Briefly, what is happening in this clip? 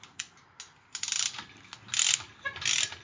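Socket ratchet wrench being worked back and forth on a bolt. It starts with scattered light clicks.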